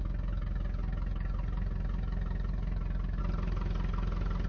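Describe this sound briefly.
A vintage tractor engine runs steadily, heard close up while it tows a trailed disc harrow.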